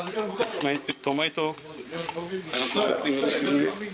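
Metal spoon scraping and clinking against a glass jar while scooping out thick salça paste, with a few sharp clinks in the first second or so. A man talks over it.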